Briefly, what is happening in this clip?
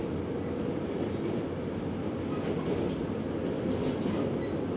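Inside the cabin of a 485-series electric train running at speed: a steady rumble of wheels on rail, with scattered clicks as the wheels pass over rail joints, while it crosses a steel truss bridge.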